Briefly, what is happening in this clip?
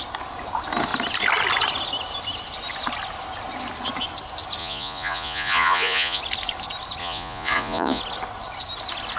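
Shallow lake water sloshing and splashing in short, irregular bursts as a person wades and gropes along the muddy bottom by hand, with a few sharper splashes.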